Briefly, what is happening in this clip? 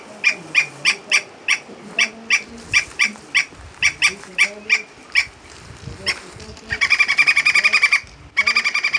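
Andean flicker calling.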